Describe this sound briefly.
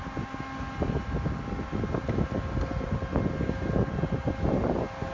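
Prototype LNG tank-container unloading rig running on test, its motor unit giving a steady whine of several constant tones.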